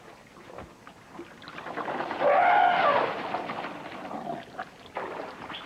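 African bull elephants jostling at a waterhole, one of them giving a single loud call about a second long that rises and falls in pitch, a little over two seconds in.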